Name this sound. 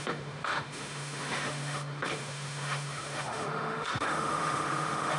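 machine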